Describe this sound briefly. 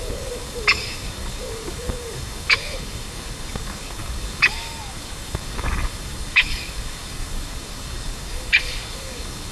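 A woodpecker calling close by.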